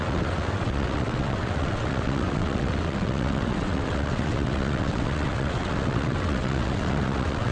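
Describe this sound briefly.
Bücker Jungmann biplane in flight: steady engine and propeller drone mixed with rushing airflow over an open-air camera.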